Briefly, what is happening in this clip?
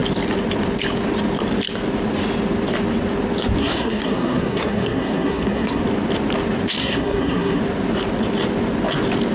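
Close-up mouth sounds of someone eating by hand: chewing and biting adobong sitaw (string beans braised in soy and vinegar) with rice, with scattered sharp clicks and smacks. A steady low hum runs underneath.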